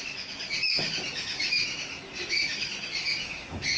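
Small birds chirping repeatedly in the background, faint, with a soft tap about a second in.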